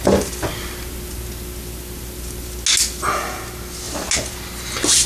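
A few short, sharp snips, including a quick double snap about two and a half seconds in: hand clippers cutting the bindings off a broom's bristles.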